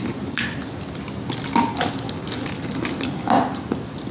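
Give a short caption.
Close-miked chewing of a cookie of Cambrian clay coated with clay paste: irregular sticky mouth clicks and soft crunches.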